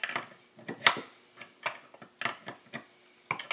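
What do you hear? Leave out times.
Steel hand wrenches clicking and clinking in short irregular runs as they turn a case-fitting puller, drawing a Husqvarna 372 chainsaw's crankcase halves together onto the crankshaft bearing until the tool bottoms.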